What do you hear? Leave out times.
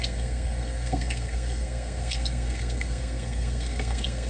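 Kimchi stew boiling in a pot.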